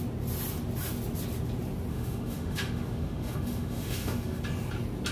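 Fabric of a sail-line sail rustling and scraping in short, irregular bursts as it is pulled tight onto a PVC pipe, over a steady low hum.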